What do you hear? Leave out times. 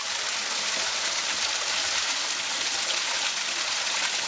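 Small waterfall pouring from a stone wall and splashing steadily into a shallow pool below.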